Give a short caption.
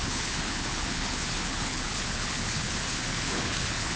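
Heavy rain pouring onto a wet street and pavement.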